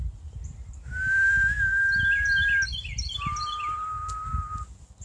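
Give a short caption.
A person whistling three steady held notes to call birds: a short one.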